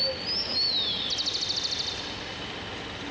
Cra., Suba, Bogotá, Colombia - Soundscape Conjunto Mirador de Suba (balcony)
In the present soudscape that belongs to the balcony of a building, we found -Tonic or Fundamental Sounds-: trafic in morning hours (10:00 a.m.) formed by cars, motorcycles and buses that cross the puddles of the streets; we heard this atmosphere so dark and melancholic that happens when it stops raining it mixes with the repetitive construction sound, and this urban sounds set and the cold wind contrast with the sound signals: the vigorous energy of birdsong and the hits against the ground of metal tools.
Because we are from a perspective a little away of the street, we can find certain sound marks: we perceive voices almost whispered and people behind the balcony, also it's possible to filter someone sweeping.
All this indentifies that we are recording a city soundscape, but from a residential. I consider that in itself, all of the city scape with the construction and the whistles of birds are too a sound mark of the place.
This was recorded with a cellphone.
Región Andina, Colombia, 17 May